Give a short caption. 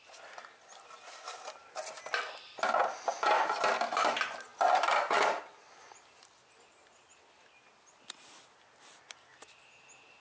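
Hands working at a garage door opener's wiring: scattered clicks and light clatter.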